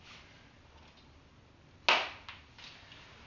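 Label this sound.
knock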